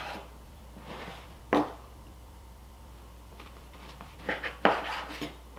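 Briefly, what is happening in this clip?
Kitchen knife cutting through stacked slices of gluten-free bread on a bamboo cutting board: a short rasp through the bread and a sharp tap each time the blade meets the board, several times with pauses between cuts.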